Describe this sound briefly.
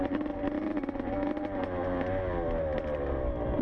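Yamaha YZ85 two-stroke dirt bike engine being ridden, its pitch rising and falling over and over with the throttle. Scattered knocks and rattles come from the bike jolting over the rough trail.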